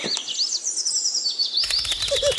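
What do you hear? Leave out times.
Birds chirping and singing throughout, with several sharp knocks as clay hut pieces are set down on sand.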